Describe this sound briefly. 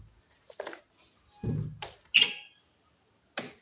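Irregular short rustles and knocks from the phone being handled and moved around, with a few low bumps.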